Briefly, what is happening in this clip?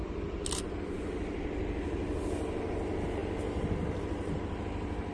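A diesel locomotive's engine running out of view: a steady low hum that slowly grows a little louder.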